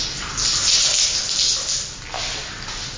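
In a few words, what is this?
water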